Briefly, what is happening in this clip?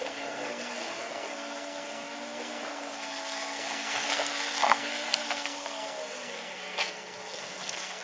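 Car horns sounding steadily on their own in the flood.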